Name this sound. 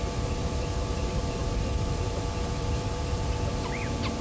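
lapwing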